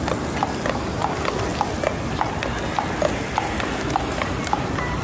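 A carriage horse's shod hooves clip-clopping on a paved road at a steady walk, about three to four hoofbeats a second.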